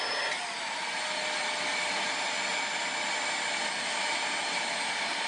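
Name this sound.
vacuum cleaner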